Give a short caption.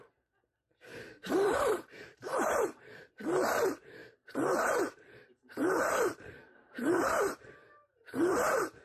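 A man sneezing over and over, a self-induced sneezing fit.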